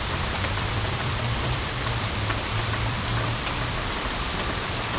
Paulding Ave, Northvale, NJ, USA - Late Morning Rainstorm
A much-needed rainstorm, as captured from a covered bench right outside the front door. There was a severe drought at the time of this recording, with hot summer weather and almost no rain throughout the duration of my approximately 15-day stay.
[Tascam Dr-100mkiii uni mics]